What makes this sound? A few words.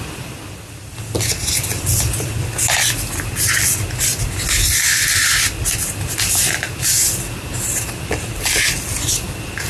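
paper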